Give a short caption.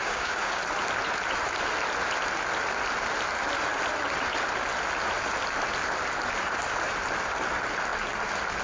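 Theatre audience applauding steadily.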